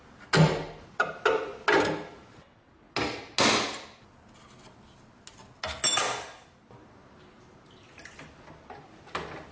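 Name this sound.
hammer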